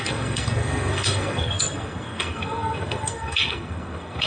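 Irregular light metallic clicks and clinks, about eight of them with the sharpest about three and a half seconds in, from small tools and parts being handled on the opened gear stack of a Suzuki Multicab manual transmission during disassembly.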